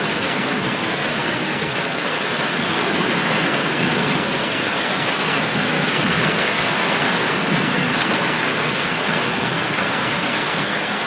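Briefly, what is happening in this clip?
Steady rain falling.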